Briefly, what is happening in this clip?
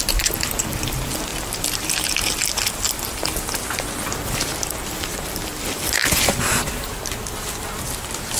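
Nutria swimming in shallow water.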